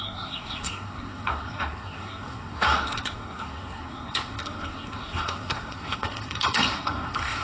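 Long-handled ratchet with a 13/16 socket loosening a tie rod end nut at the steering knuckle: scattered ratchet clicks and metal knocks, with one sharp crack about two and a half seconds in and a quicker run of clicks near seven seconds.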